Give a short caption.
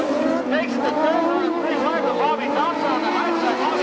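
A pack of dwarf race cars running their motorcycle engines hard around a dirt oval. Several engines are heard at once, their pitch rising and falling over and over as the cars lift for the turns and accelerate down the straights.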